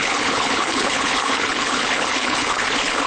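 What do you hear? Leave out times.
Running water, a steady rushing noise with no breaks.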